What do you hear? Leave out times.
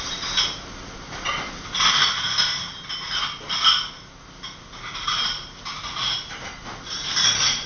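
Busy restaurant kitchen line: plates, pans and utensils clattering and clinking at irregular moments over a steady low hum.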